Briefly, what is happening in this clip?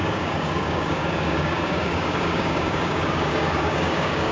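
Maxxi Bimo 110 Plus rice combine harvester running steadily under load as it cuts and threshes ripe rice: an even, low engine drone with the whir of its threshing machinery.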